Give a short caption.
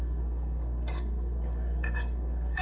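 Eating at close range: chewing of chicken and rice with occasional fork clinks on a plate, and a few sharp clicks.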